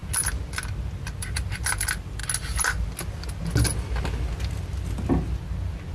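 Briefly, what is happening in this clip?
A set of steel stamping punches clinking and rattling in its case as it is handled, a scatter of sharp metallic clicks.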